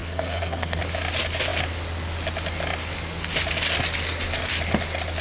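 Two Birman kittens play with a feather teaser on carpet, making soft, scratchy rustling and patter in scattered flurries: paws scrabbling on the carpet and the feathers brushing. The flurries come about one and a half seconds in and again through the second half.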